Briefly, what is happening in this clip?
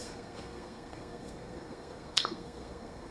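Close-miked chewing and small wet mouth sounds of someone eating loaded tater tots, with scattered light clicks of a plastic fork, over a steady faint hum.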